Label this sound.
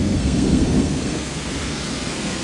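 thunder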